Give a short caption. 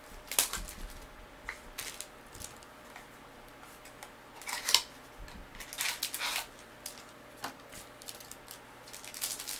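Cardboard box and foil card pack being opened by hand.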